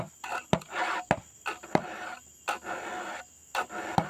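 Round file sharpening a chainsaw chain's cutters: a run of short rasping strokes, each starting with a click, about one every half second to second.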